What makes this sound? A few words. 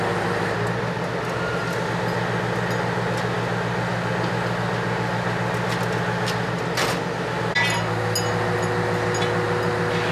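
engine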